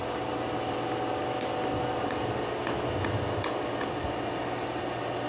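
Fingernails picking at the seal of a cardboard box, giving about half a dozen short, sharp ticks in the middle of the stretch, over a steady background hum.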